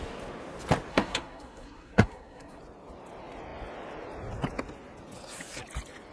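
Scattered sharp knocks and clunks from gear being handled at the open back of a four-wheel drive, about eight of them over several seconds, over a steady background hiss.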